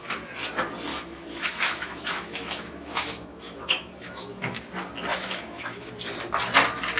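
Irregular crunching of crisp chips being bitten and chewed, with crinkling of a foil chip packet; the loudest crackles come near the end.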